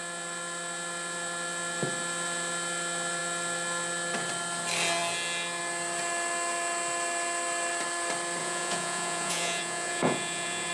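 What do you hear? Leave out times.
Nisino combination jointer-planer running steadily as a thick wooden block feeds through its thicknesser, a steady hum with a cutting hiss. A few sharp knocks break in here and there.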